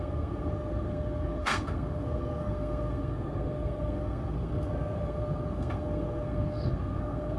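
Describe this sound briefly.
Cab interior of a BR 186 electric locomotive on the move: a steady low rumble of the wheels on the rails with a constant thin whine from the traction equipment.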